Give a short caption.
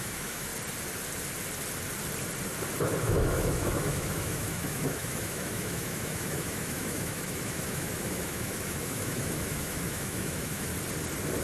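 Heavy rain falling steadily.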